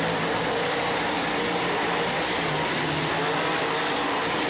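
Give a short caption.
Pack of dirt late model race cars running laps at speed, their V8 engines loud and steady, with several engine notes overlapping and wavering in pitch as the cars pass.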